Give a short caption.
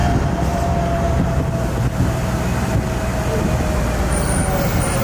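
Open-top double-decker sightseeing bus driving on the road, heard from the top deck: a steady low engine drone under road and air noise, with a faint whine that slowly rises and falls.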